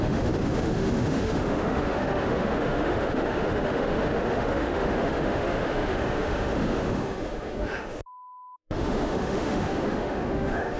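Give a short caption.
Ocean surf washing and breaking on a cobble beach, with wind buffeting the microphone.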